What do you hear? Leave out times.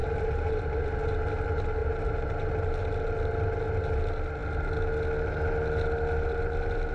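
BMW K1600 GTL inline-six engine running at a steady cruising speed, its pitch drifting only a little, over a constant low rumble of wind and road noise on a handlebar-mounted GoPro.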